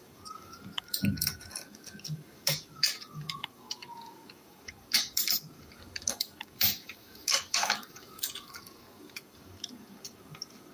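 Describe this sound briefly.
Plastic parts and tiny screws of a toy train being handled on a tabletop during disassembly: scattered light clicks and taps.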